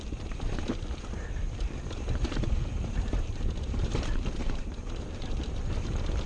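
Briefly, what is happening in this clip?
Mountain bike descending a bumpy forest dirt trail at speed: a steady rumble of wind on the camera's microphone over tyres rolling on dirt, with frequent knocks and rattles of the bike over bumps.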